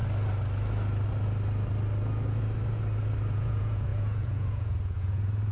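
Honda TMX125 Alpha's single-cylinder four-stroke engine running steadily with a low, even drone.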